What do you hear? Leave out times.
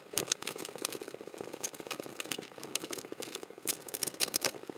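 Handling noise of a PC being assembled: rapid clicks, rattles and rustles as gloved hands work bundled power-supply cables and slide a power supply into a metal computer case.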